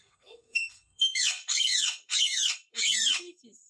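A parakeet gives a short high call, then four loud, harsh calls in quick succession, each sweeping sharply down in pitch.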